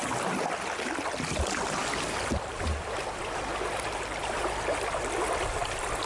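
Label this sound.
river water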